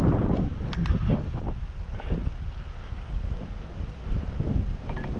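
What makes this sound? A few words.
wind noise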